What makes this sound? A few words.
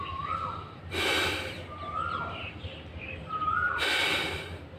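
koel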